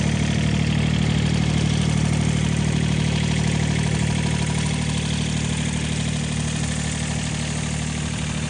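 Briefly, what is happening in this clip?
Komatsu PC35MR-2 mini excavator's diesel engine idling steadily.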